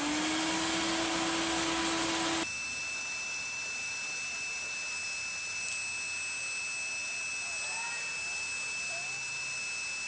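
Vacuum cleaner starting up, its motor whine rising to a steady pitch within about a second, then running as a brush nozzle on its hose sucks sawdust off a freshly routed wooden cabinet door. About two and a half seconds in, the sound switches abruptly to a quieter, steady run with a higher whine.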